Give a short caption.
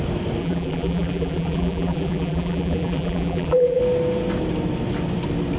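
Steady cabin noise inside an Airbus A320 taxiing slowly to the gate: a constant engine hum with rushing air and a few low droning tones.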